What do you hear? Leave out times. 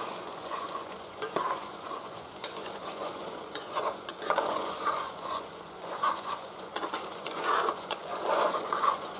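Chicken in a thin yogurt gravy sizzling and bubbling in a metal kadai while a flat spatula stirs and turns the pieces.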